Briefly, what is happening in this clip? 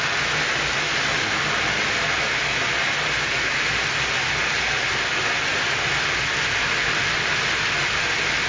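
A loud, steady hiss of even noise, strongest in the upper-middle range, that does not change at all.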